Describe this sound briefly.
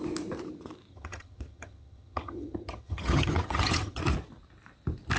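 Paper takeaway bags rustling and crinkling as they are handled and opened and the food is taken out.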